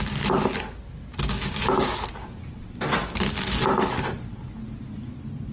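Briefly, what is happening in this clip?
Kitchen knife cutting a shallot on a wooden cutting board: crisp cuts through the layers and taps of the blade on the board.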